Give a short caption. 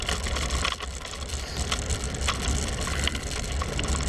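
Mountain bike riding a rough dirt and stone singletrack: tyres on loose gravel and the bike knocking and rattling over bumps, under a steady low wind rumble on the bike-mounted camera's microphone.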